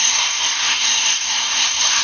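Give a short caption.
Handheld rotary tool spinning a small brass wire brush wheel against the bare zinc diecast body of a toy car, scrubbing the metal clean.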